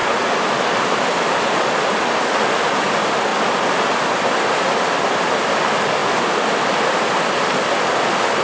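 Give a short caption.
River rapids: white water rushing and churning over rocks in a small cascade, a steady rush that doesn't change.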